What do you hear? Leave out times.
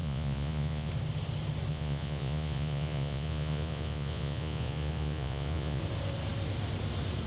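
EMD SD50 diesel-electric locomotive with a 16-cylinder two-stroke engine, working hard as it hauls a loaded tank-car train.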